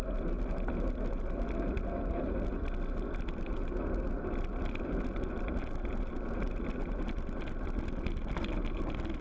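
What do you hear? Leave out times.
Wind buffeting the microphone of a camera on a bicycle on a fast downhill run, heard as a steady, loud low rumble.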